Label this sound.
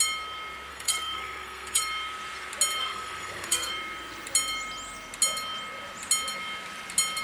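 crossing bell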